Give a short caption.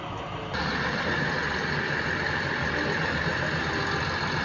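Heavy diesel engines of a Cat 320B crawler excavator and a crawler bulldozer running as they dig and push mud.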